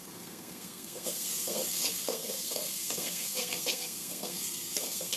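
Metal slotted spoon stirring and scraping a frying onion-tomato masala around an aluminium kadai over a sizzle. About half a second in, the sizzle grows louder and quick scraping strokes begin, a few each second.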